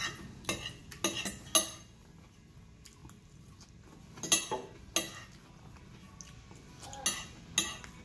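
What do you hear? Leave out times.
Metal knife and fork clinking and scraping against a plate while food is cut and scooped up, in irregular clusters of sharp clinks.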